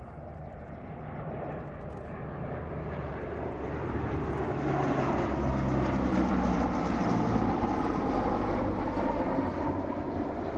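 C-160 Transall transport aircraft's twin Rolls-Royce Tyne turboprops on a close flyby: the engine and propeller drone builds as the plane approaches, is loudest for several seconds from about halfway in as it passes, then eases slightly near the end.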